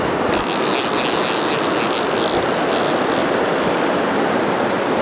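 Fast river water rushing steadily over rocks. From about half a second in, for roughly three seconds, a fly reel's click-pawl drag ratchets rapidly as the bull trout pulls line off it.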